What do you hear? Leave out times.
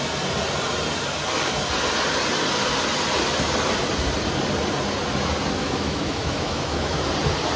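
Tile and grout cleaning equipment running with a steady, loud hiss, like pressurised spray and vacuum recovery.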